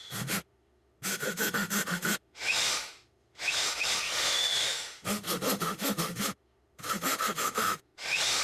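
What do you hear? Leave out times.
Carpentry work on wooden furniture.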